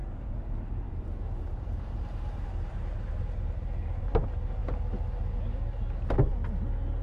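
Pickup truck engine idling with a steady low hum. A sharp click comes about four and a half seconds in as the rear door handle is pulled and the latch opens, and a second knock about two seconds later.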